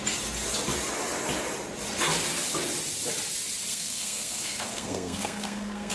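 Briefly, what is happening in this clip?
12 kW rotary high-frequency welding machine running: irregular clacks and knocks from its moving parts over a steady hum.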